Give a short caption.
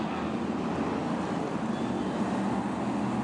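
BriSCA F1 stock cars' V8 racing engines running hard around the oval. The engine note rises and falls continuously as the cars accelerate, lift off and pass one after another.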